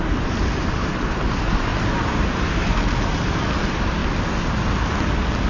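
Steady city traffic noise on rain-wet streets, with tyres hissing on wet asphalt and rain falling.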